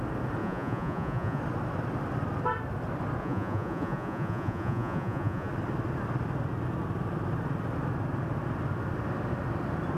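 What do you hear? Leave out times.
Dense scooter and motorbike traffic at rush hour: a steady din of many small engines.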